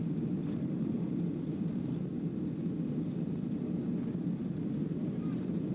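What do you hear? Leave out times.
Boeing 737-700 cabin noise: a steady, deep rumble of the jet engines and airflow heard from inside the passenger cabin.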